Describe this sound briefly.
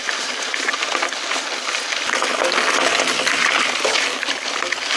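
Mountain bike rolling along a dirt and gravel singletrack: a steady crunch and hiss of the tyres on loose ground, with frequent clicks and rattles from the bike.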